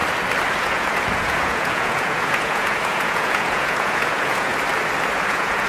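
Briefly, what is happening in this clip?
Large concert audience applauding steadily as the orchestra takes its bows.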